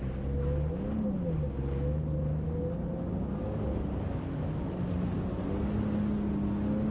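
Jet ski engine running, its pitch rising and falling briefly about half a second in, then climbing slowly and holding higher as the craft picks up speed, with wind and water noise around it.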